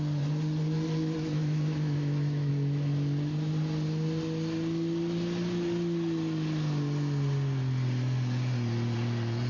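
Dodge Ram diesel pickup engine pulling hard at full throttle against a weight-transfer sled. Its note holds steady, then sinks in pitch over the last few seconds as the sled's load bogs it down, rises briefly, and cuts off sharply near the end.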